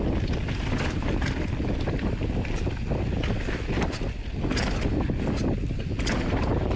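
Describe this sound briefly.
Wind rushing over the microphone of a mountain bike descending a dirt trail, with the tyres rumbling over the ground and scattered sharp knocks and rattles as the bike hits bumps.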